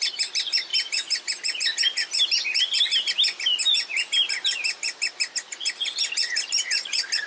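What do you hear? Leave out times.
Great spotted woodpecker nestlings begging for food from the nest hole.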